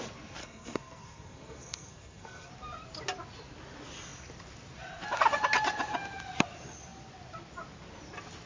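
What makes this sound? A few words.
chicken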